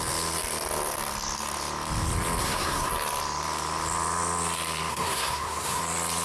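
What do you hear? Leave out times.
Flymo Maxi Trim two-stroke petrol strimmer running steadily at high revs while cutting grass. It keeps its speed even in thick growth without bogging down, which shows decent power now that the carburettor has been cleaned and it runs well.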